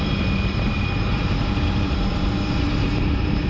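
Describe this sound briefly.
Helicopter's engine and rotors running steadily: a loud, even low rumble with several steady high-pitched whines over it, unchanged throughout.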